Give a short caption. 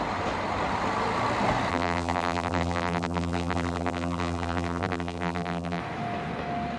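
Diesel railcar rolling past, growing steadily louder: its wheels click over the rail joints and the low engine rumble comes up as it draws level.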